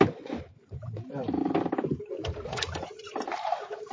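A single sharp knock about a quarter second in, then a person's low, wordless voice sounds running on for the rest of the time.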